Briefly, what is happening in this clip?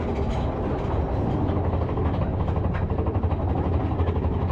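Big Thunder Mountain Railroad mine-train roller coaster running along its track, heard from on board: a steady, loud rumble and rattle of the cars on the rails.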